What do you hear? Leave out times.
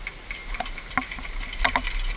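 Rattling and knocking of a GoPro HD camera's mount, shaken as a mountain bike rides down a gravel path.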